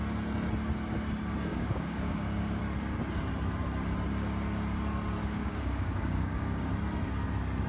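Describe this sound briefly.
Can-Am Outlander ATV engine running while the machine is ridden.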